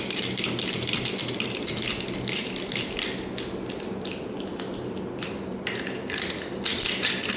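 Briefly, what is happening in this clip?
A bundle of plastic pens rolled and rubbed between the hands, the barrels clicking and rattling rapidly against each other.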